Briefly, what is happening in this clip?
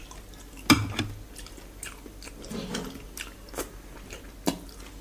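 Close-miked chewing and mouth sounds of a person eating rice and curry with his hand, with frequent sharp clicks.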